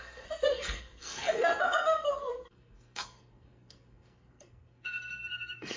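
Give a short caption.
Laughter and giggling mixed with talk.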